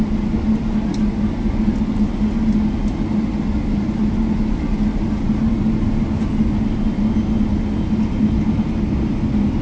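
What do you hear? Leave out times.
Steady drone of an airliner cabin after landing, with a low, even hum.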